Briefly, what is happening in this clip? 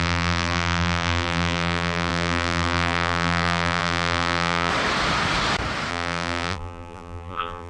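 Steady rushing noise of highway traffic and wind in a snowstorm.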